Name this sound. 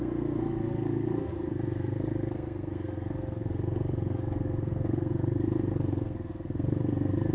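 ATV engine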